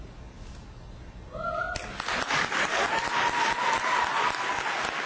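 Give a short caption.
Audience applauding and cheering, with shouted whoops over the clapping.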